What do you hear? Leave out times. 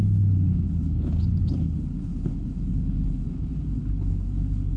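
Plow truck's engine running, heard from inside the cab, its low hum rising and falling several times as the truck is driven and pushes snow, with a few faint knocks.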